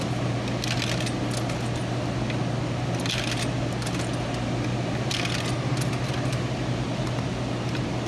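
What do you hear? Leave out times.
Coins dropped one at a time into a vending machine's coin slot.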